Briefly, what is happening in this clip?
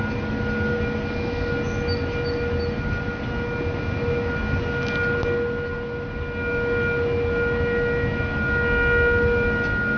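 Model 2 mechanical outdoor warning siren sounding one steady tone for its monthly first-Tuesday test, swelling and fading slightly.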